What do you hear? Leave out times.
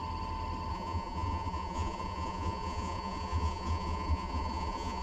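A diesel locomotive's engine rumbles as it creeps slowly across a road crossing, under a steady high-pitched tone from the road-crossing warning signal.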